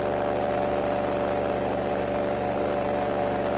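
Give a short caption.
Airboat engine and propeller running under way, a loud steady drone.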